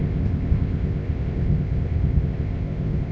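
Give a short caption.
Cabin noise of a Boeing 787-8 at takeoff thrust, heard from a window seat beside the wing engine: a loud, steady low rumble of the engines and airflow with a faint steady tone above it, through liftoff and the first part of the climb.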